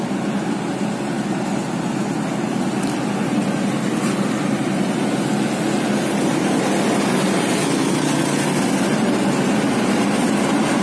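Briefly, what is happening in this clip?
Diesel engines of Sakai road rollers running as they compact fresh asphalt.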